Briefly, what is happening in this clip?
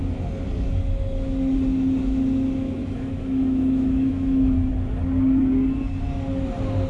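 Volvo excavator's diesel engine running steadily, heard from inside the cab.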